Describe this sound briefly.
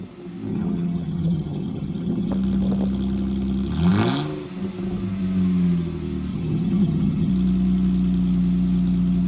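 2014 Jeep Wrangler JK's exhaust running with the muffler removed, idling steadily just after a cold start.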